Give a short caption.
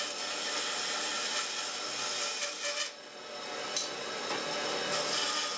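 Bandsaw cutting through thick wooden blocks: the blade running steadily with a continuous sawing hiss over the machine's hum.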